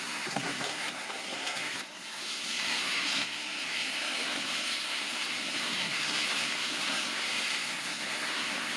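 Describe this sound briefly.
Plastic kayak hull dragging over a concrete road as it is towed, a steady rough scraping hiss, mixed with the towing vehicle running and wind.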